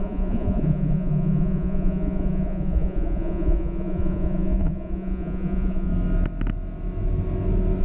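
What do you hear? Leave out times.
Dacia Logan Cup race car's engine heard from inside the cabin at racing speed, its revs climbing and falling through the gears.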